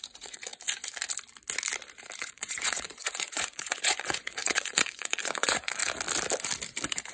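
Foil wrapper of a Topps trading-card pack being torn open and crinkled by hand: a dense crackling full of small snaps that goes on throughout.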